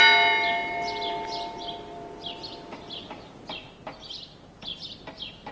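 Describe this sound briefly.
A tower clock's bell striking.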